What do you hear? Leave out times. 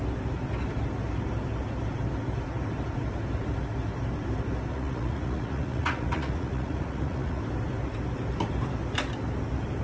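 Wind buffeting the phone's microphone, a steady low rumble throughout.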